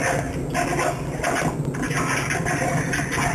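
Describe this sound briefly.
Hands squishing and rubbing raw frog legs in a buttermilk-and-egg marinade in a plastic bowl: irregular wet squelching and rubbing.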